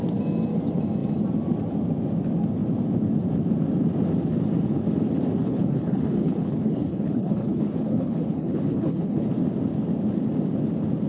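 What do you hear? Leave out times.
Steady cabin noise of an Airbus A321-214 taxiing: the CFM56 engines running at taxi power and the rumble of the airframe rolling over the taxiway, heard from inside the cabin.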